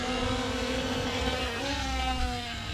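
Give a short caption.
DJI Mini 3 Pro quadcopter flying nearby.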